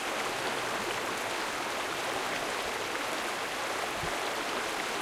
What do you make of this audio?
MISCjdr Stream River Running Water MS Recording
Close up recording of a small stream along a nature hike.
stream, water, nature, field-recording